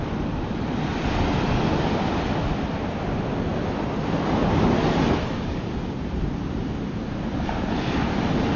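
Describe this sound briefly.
Ocean surf breaking on a sandy beach, with the wash of waves swelling up several times over a steady roar. Wind buffets the microphone with a low rumble.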